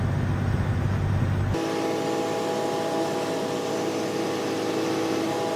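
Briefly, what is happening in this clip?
Cirrus SR22's six-cylinder piston engine and propeller running steadily, heard from the cockpit as a strong, even low hum.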